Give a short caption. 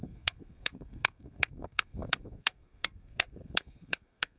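Hand hammer striking a cold chisel into beach rock.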